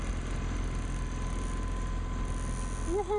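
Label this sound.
rumble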